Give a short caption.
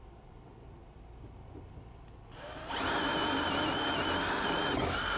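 Power drill boring a hole through a hardwood cabinet door.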